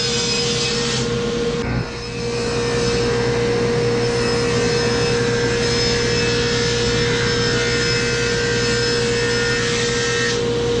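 Table saw cutting a sheet of plywood: the saw motor runs with a steady hum while the blade hisses through the board. The cutting sound breaks off briefly about one and a half seconds in, resumes, and stops near the end, followed by a few low knocks.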